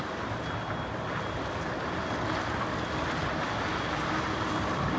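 Scania R580 hook-lift truck's V8 diesel engine running as the truck drives across the yard, growing gradually louder as it comes closer.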